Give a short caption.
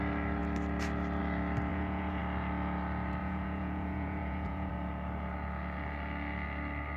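Racing hydroplane's engine running flat out on the river below, a steady multi-toned engine drone. It cuts in suddenly.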